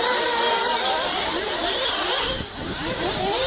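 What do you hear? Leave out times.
Several 1/8-scale nitro RC buggy engines racing together, their high-pitched whine rising and falling over and over as they rev up and back off.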